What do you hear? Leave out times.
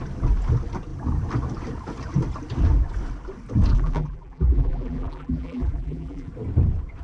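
Wind buffeting the microphone on a small boat, with irregular low bumps, and water knocking and slapping against the hull.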